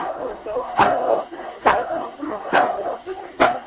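A crowd of men beating their chests in unison, one sharp slap about every 0.9 seconds, five in all, with shouted chanting between the strikes.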